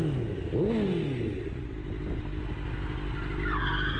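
Sport motorcycle engine revving twice in quick succession, the pitch rising and falling each time, then running steadily. Near the end a siren starts wailing.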